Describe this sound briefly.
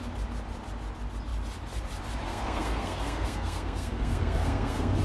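Flat paintbrush bristles swishing along a wooden tool handle as dark stain is brushed on: a quick run of soft, repeated strokes.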